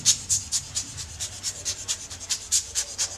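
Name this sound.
air blower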